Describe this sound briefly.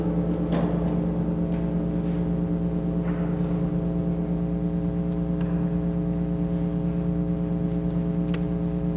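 Steady low electrical hum with several overtones, unchanging in pitch and level, with a few faint knocks and clicks scattered through it.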